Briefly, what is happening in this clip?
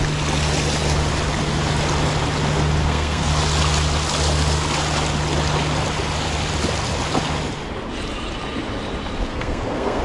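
Wind buffeting the microphone over the wash of sea waves against a rock outcrop.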